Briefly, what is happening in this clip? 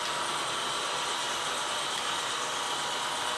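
HO scale model freight cars rolling steadily along the track: a continuous rushing noise of small metal wheels on rail, with a faint high steady hum.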